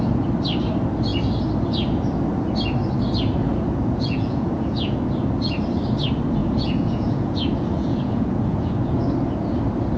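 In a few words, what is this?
bird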